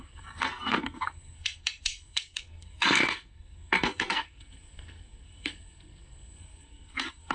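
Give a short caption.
Toy plastic and wooden play-food pieces and a wooden toy knife being handled on a plastic board: many sharp taps and clicks as pieces are picked up, pressed together and set down, with a few longer scraping stretches.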